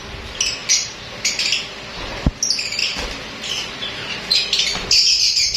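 A cage of lovebirds chirping, a stream of short high chirps that turns into dense, louder chatter about four and a half seconds in. One sharp knock about two seconds in.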